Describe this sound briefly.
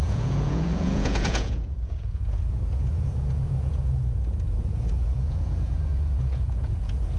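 OBS pickup truck's engine and exhaust heard from inside the cab while driving, a loud, steady low rumble.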